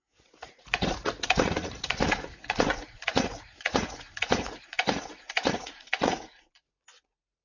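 Stihl MS 362 two-stroke chainsaw engine being cranked over by repeated pulls of the recoil starter rope, with a compression tester in the spark plug hole, throttle wide open and decompression valve out. About ten regular pulses come a little over half a second apart and stop near the end; the engine is showing healthy compression, just under 150 psi.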